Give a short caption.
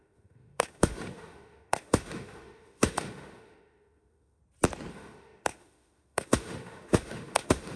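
A 200-gram consumer firework cake firing its shots: about thirty sharp bangs, each with a fading echo, coming at uneven intervals and sometimes in quick pairs or runs.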